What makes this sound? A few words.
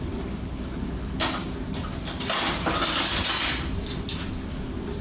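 cutlery drawer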